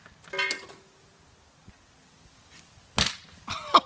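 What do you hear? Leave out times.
Hockey pucks shot at a sheet of half-inch drywall.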